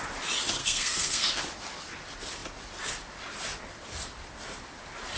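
A spatula scraping and cutting through crumbly flour, matcha and butter tart dough against a glass bowl: soft, gritty scraping strokes, strongest about a second in and again near the end.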